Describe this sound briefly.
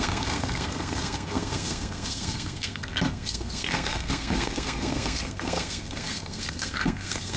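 Hands crushing and squeezing blocks of reformed gym chalk in a bowl of loose chalk powder. Sharp crunches come at irregular moments, over a steady gritty crumbling and powdery rubbing.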